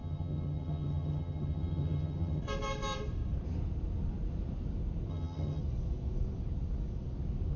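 A vehicle horn toots once, briefly, about two and a half seconds in, over the steady low rumble of road and engine noise inside a moving car.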